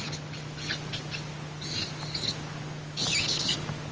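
A felt-tip marker squeaking on flip-chart paper in three short bursts of strokes as words are written.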